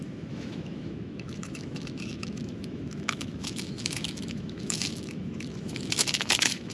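Small clicks and crackles of pliers gripping and twisting a lure's hook out of a dusky flathead's mouth, thickening into a rapid cluster of louder clicks about five seconds in, over a steady low background noise.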